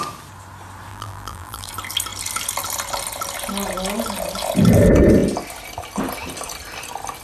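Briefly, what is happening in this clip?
Red wine poured from a bottle into a stemmed wine glass.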